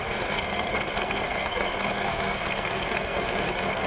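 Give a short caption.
Single-cylinder air-cooled engine of a 1901 Indian Camelback replica motorcycle, running steadily under way.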